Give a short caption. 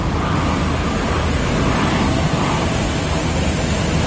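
Jet airliners on final approach and landing, their engines making a steady low rumble with a faint whine above it.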